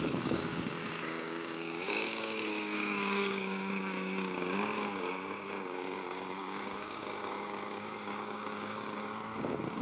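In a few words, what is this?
model airplane engine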